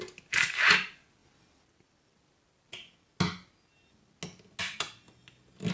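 Small neodymium magnet balls clicking and clacking as they snap together and are set down on a hard table. The loudest clatter comes about half a second in, followed by scattered single clicks and a quick run of clicks near the end.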